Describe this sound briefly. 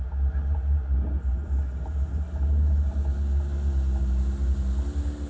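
Lada Niva 4x4's engine running under load as it drives through mud.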